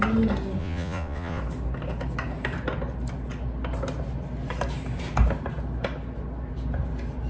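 A hand screwdriver driving the screw that fastens the handle onto a frying pan, giving faint, irregular clicks and small taps as the tool turns.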